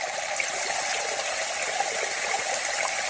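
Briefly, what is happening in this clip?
Small muddy forest stream running over twigs and leaf litter: a steady rushing splash with little deep rumble.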